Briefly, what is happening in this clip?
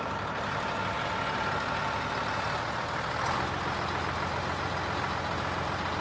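Scania 93M truck's diesel engine running steadily at idle while the hydraulic hoist lowers the tipped body.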